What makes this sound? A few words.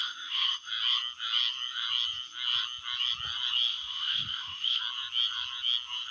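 frog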